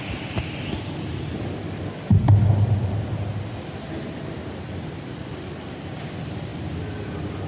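Steady room noise of a hall, with a sudden low thump about two and a half seconds in that rings on as a low hum and fades over about a second.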